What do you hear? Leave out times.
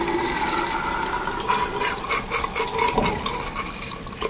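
Water running faintly from a bathroom mixer tap onto a washcloth held under it in the sink.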